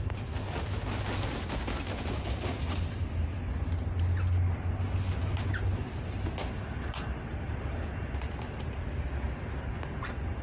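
Scattered sharp clicks and light taps from king parrots' beaks and feet, a few of them louder, over a low rumble that swells about three and a half to four and a half seconds in.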